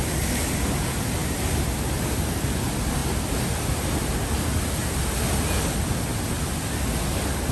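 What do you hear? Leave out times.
The Rhine Falls' water rushing and churning close by: a loud, steady roar of white water with a deep low rumble that does not let up.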